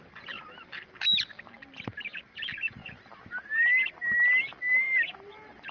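Farmyard birds calling. A short sharp high call comes about a second in, then three loud drawn-out whistling calls near the middle, the first rising in pitch, over steady busy chirping.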